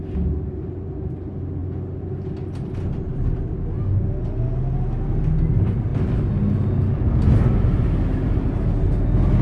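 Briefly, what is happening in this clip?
San Francisco Muni city bus heard from inside while riding: steady drivetrain hum and road rumble. A whine falls in pitch early on as the bus slows and rises again later as it picks up speed.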